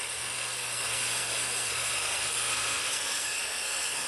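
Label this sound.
circular saw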